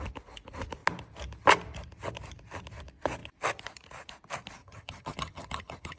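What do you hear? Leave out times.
Knife blade cutting and scraping through a Nike Kobe 6 sneaker along the seam where the upper meets the sole, a dense run of small scratchy strokes.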